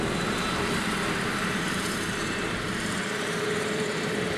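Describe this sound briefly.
Claas Jaguar forage harvester and Claas Arion tractor running together while chopping and blowing silage into a trailer: a loud, steady engine and machinery drone.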